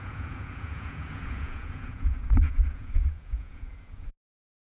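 Wind rushing over an action camera's microphone in flight, a steady low rumble with a hiss above it. A loud thump about two and a half seconds in is followed by a few smaller ones. The sound then cuts off to dead silence.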